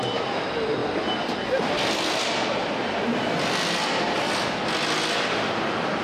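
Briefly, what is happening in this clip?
Car assembly plant floor ambience.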